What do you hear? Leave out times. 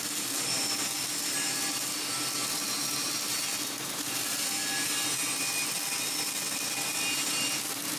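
Flux-cored arc welding (FCAW) on a carbon steel plate in the 3G vertical position: the arc runs steadily without a break as the bead is laid.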